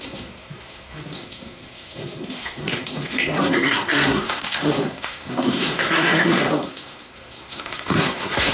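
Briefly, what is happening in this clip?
Puppies whimpering and making small play noises as they wrestle, with many short clicks and knocks from paws and claws on a cork floor and from a cardboard box being pushed about.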